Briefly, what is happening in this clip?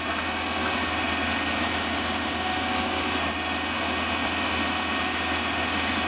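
John Deere 320 skid steer loader's diesel engine running steadily under load while the plow blade pushes snow.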